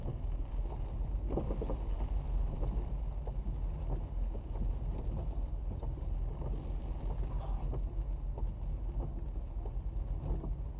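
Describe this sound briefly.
Jeep Wrangler JK driving slowly over a rough dirt trail, heard from inside the cab: a steady low engine and driveline rumble with a hiss of tyres and rain over it.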